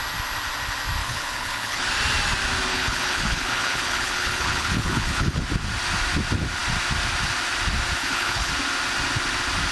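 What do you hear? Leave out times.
Cordless drill boring a hole through a thin aluminium diffuser bracket. After a few light knocks.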